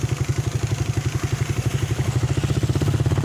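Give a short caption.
Motorcycle engine running steadily under way.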